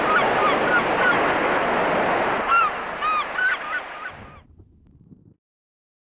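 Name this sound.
seagull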